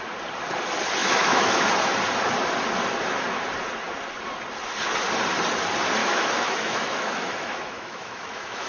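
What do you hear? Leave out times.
Ocean surf: waves washing in.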